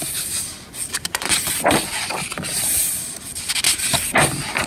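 Pages of a book being turned by hand: faint paper rustling, with a few light clicks of the paper about a second in and again near the end.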